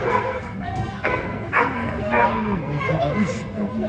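Dog barking excitedly in short sharp barks, three of them close together in the middle, with a person's voice between them.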